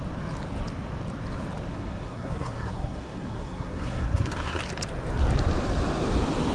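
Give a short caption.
Wind buffeting the microphone over the steady rush of a waterfall.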